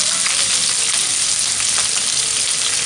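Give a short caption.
Sliced red onions frying in an aluminium pan: a steady sizzle with scattered light crackles.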